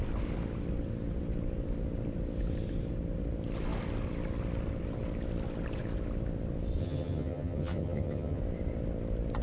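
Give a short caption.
Small waves washing on a rocky shore and wind on the microphone, over a steady low drone, with a few light clicks.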